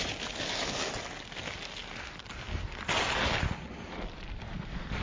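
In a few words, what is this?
plastic bag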